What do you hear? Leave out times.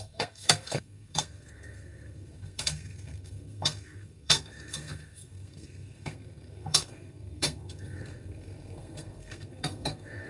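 Steel tools clinking on steel: a T-handle socket wrench turning the pivot nut of large scissors while pliers hold the screw from below, giving irregular sharp metallic clicks and taps.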